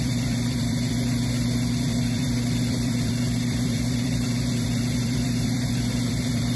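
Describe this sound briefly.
A steady mechanical hum, even and unchanging throughout, like a motor or appliance running.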